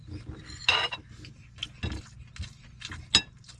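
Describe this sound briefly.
Metal spoon and fork clinking and scraping against a ceramic bowl while eating, in short irregular clicks.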